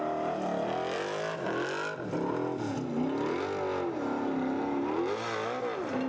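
Formula Offroad hill-climb buggy's engine at full throttle up a steep sand hill, revving up and down over and over as the tyres dig and spin. The engine note drops away near the end.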